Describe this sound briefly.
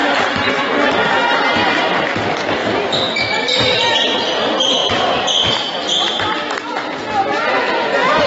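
A basketball being dribbled on a hardwood gym floor during play, with sneakers squeaking in short bursts and the voices of players and spectators echoing in the hall.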